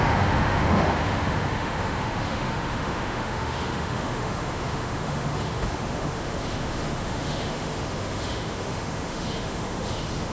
under Glendale Bridge, St. Catharines, ON, Canada - The Twelve | Under Glendale Bridge
The first recording was made with an H2n placed on the ground in the reverberant space under the Glendale Avenue Bridge crossing the Twelve Mile Creek. The site was the west side on a trail maybe 10 meters above creek level (variable because of nearby hydroelectric power generation) and perhaps about the same distance to the underside of the bridge. The second recording is 62 meters away on the pedestrian bridge where I dropped a hydrophone into the water; the current was quite swift. The bridge was built in 1975 replacing a single lane bridge built in 1912 and its story includes local government amalgamation and the rise of shopping centres in North America; the Pen Centre on Glendale Avenue was built in 1958.
Golden Horseshoe, Ontario, Canada, 28 July 2020, 11:30